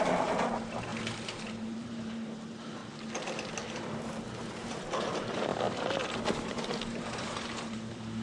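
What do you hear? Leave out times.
Skis hissing and scraping over groomed snow through a series of turns.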